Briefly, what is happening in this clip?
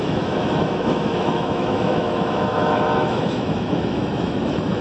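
A CSX mixed freight train's cars rolling past close below: a steady rumble of steel wheels on rail.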